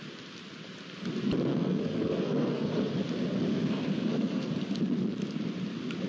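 Thunderstorm: steady rain hiss with a few sharp drop ticks, and a low rolling thunder rumble that swells about a second in and keeps going.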